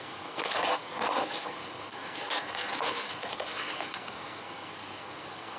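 Hands handling a small cardboard phone box: a string of light clicks, scrapes and rustles as it is picked up and turned over, dying away about three and a half seconds in.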